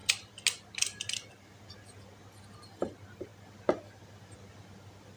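Small sharp clicks followed by a few light knocks as an old bicycle dynamo and its lamp wiring are handled.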